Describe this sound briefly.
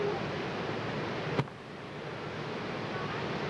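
Distant fireworks shells bursting.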